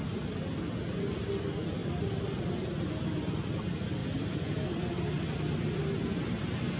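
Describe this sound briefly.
Steady rushing outdoor background noise with no distinct events, and a few faint short tones now and then.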